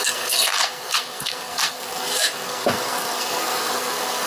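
Seasoning being shaken onto raw halibut fillets: a quick run of short, crisp, scratchy bursts, about seven in the first three seconds, then only a faint steady hiss.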